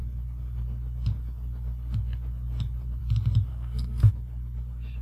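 Computer mouse clicks: a few single clicks spaced about a second apart, a quick run of clicks just past the middle, and the loudest click near the end, over a steady low hum.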